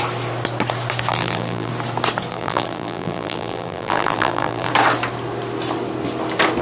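Handling noise from a handheld camera being carried: a quick run of sharp clicks about half a second in, then scattered clicks and short rustles, over a steady low hum.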